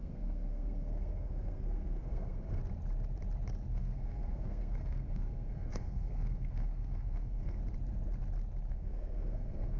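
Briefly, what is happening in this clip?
Jeep Renegade 4x4 driving on a dirt road: a steady, loud low rumble of engine and tyres, with a few sharp clicks and knocks scattered through it.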